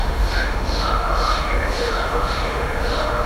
Dikkaldırım Mahallesi, Büklüm Cd., Osmangazi/Bursa, Turkey - Watermelon seller
Watermelon seller, dog barking
19 July, 12:26